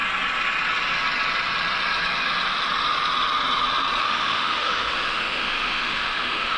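N scale model trains running on the track: a steady whir of the locomotive motors and gearing, with the wheels running on the rails.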